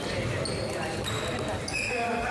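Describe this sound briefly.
Basketball game echoing in a gymnasium: a ball bouncing on the hardwood court, short high squeaks, and voices of players and spectators calling out.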